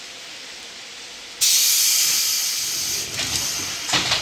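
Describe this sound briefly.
Compressed air blowing off from a stopped electric commuter train's pneumatic gear.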